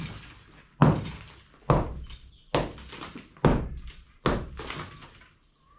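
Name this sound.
hammer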